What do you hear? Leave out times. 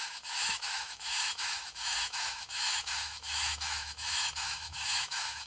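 Half-scale model Fieldhouse horizontal single-cylinder engine running steadily, its exhaust hissing in an even rhythm of short puffs.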